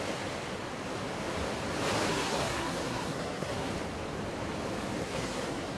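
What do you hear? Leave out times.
Ocean surf.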